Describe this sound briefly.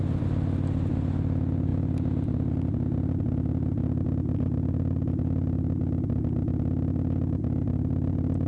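Drag motorcycle's engine winding down after a pass.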